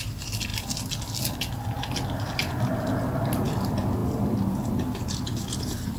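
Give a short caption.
A Samoyed chewing and crunching a sheet of dried seaweed (gim), with many small crisp crackles throughout, over a low steady hum.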